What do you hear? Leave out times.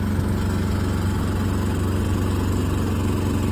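Boat motor running steadily at an even pitch.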